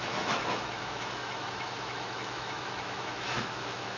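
Laboratory equipment humming steadily, with a few short handling knocks and clicks, two about half a second in and one near the end.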